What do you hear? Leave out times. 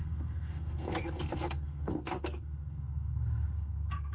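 Metal tools and parts clinking and knocking in short clusters during drivetrain work under a car, over a steady low hum.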